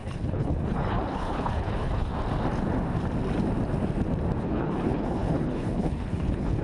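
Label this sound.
mountain bike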